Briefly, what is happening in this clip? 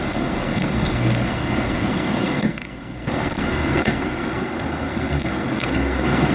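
Miniature knife cutting a small broccoli floret on a tiny wooden cutting board.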